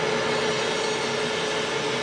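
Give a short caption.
TOS Trencin SN 63 C gap bed lathe running with its chuck spinning.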